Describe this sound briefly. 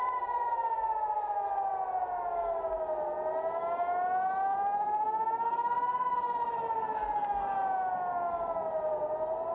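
Outdoor civil defense warning siren wailing.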